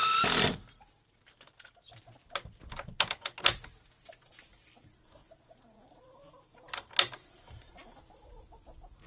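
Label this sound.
cordless drill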